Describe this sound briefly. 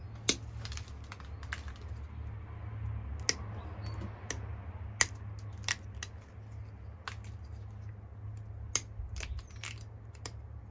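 Pressure flaking a Flint Ridge flint biface with an antler flaker against a leather pad: scattered sharp clicks as flakes snap off the edge, about a dozen in all.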